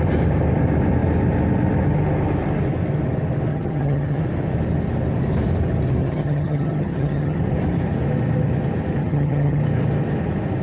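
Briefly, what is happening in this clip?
Interior of a Mercedes-Benz Citaro city bus on the move.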